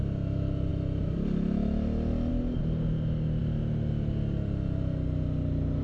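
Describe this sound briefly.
Ducati motorcycle's V-twin engine heard from on board, its pitch repeatedly climbing under acceleration and falling back as the throttle is rolled off, with wind noise on the microphone.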